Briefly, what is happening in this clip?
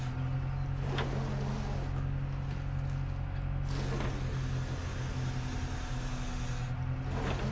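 Fishing boat's engine running steadily.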